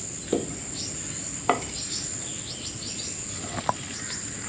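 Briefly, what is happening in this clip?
A spoon scooping boiled rice from a clay bowl into a metal pot, giving a handful of light clicks and taps against bowl and pot, over a steady high-pitched insect chirring.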